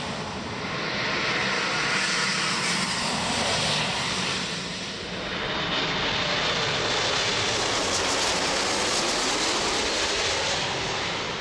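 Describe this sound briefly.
Large jet airliners passing low overhead on approach or departure. The jet engine noise swells and fades several times, with whines that bend in pitch as each aircraft goes by.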